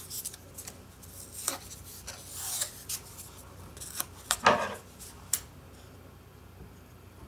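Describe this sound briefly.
Scissors snipping in short, separate cuts, a sharp click now and then, with paper rustling.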